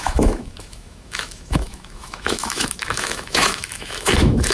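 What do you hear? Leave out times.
Glossy slime mixed with clay and crunchy foam being pressed, stretched and poked by hand, giving irregular crackles and pops.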